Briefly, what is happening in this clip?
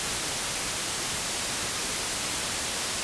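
Loud, steady static hiss, strongest in the treble, with no speech or other events: noise from a corrupted recording.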